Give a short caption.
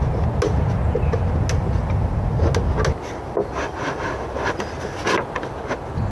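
Handling noise.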